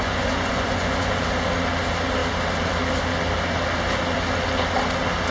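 Electric fan running steadily: a continuous rush of air over a low hum.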